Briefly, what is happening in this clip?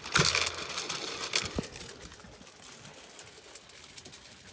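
A Zwartbles sheep munching on the phone, its mouth working right against the microphone.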